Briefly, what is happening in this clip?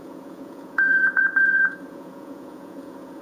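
Morse code practice signal played from a 1959 code-course vinyl record: a steady high-pitched tone keyed as dah-dit-dah.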